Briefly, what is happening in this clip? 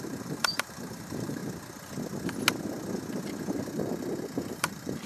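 Mount Etna erupting.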